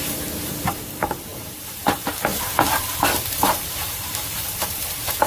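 Wooden spoon scraping and knocking in a nonstick skillet as diced onion, poblano pepper and mushrooms are stirred with butter and flour over a faint sizzle: the flour being cooked out for a roux. The strokes come in clusters, busiest from about one and a half to three and a half seconds in and again near the end.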